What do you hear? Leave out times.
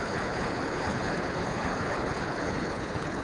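Onboard-camera audio of an R/C flying wing in flight.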